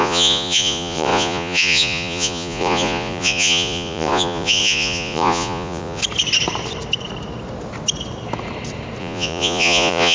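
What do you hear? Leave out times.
Tennis rally on a hard court: repeated sharp racket strikes on the ball and ball bounces, with short sneaker squeaks on the court surface.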